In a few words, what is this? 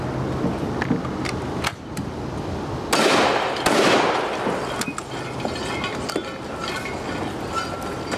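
gunshots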